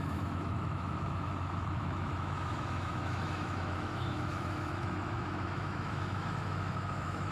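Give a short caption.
Hino FG 235 Ti crane truck's diesel engine idling.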